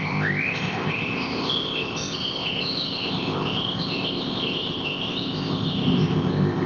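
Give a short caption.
Many songbirds singing and calling at once, a dense chorus of chirps and trills, over a steady low background noise.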